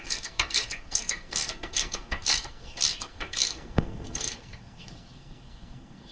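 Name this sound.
ratchet wrench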